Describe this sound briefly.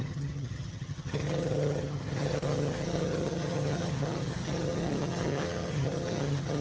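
ATV engine running under load through mud, its pitch rising and falling again and again as the throttle is worked.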